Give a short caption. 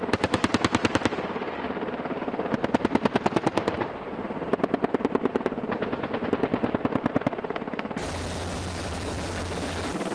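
AH-64 Apache's 30 mm M230 chain gun firing several short bursts of rapid shots over the helicopter's rotor noise.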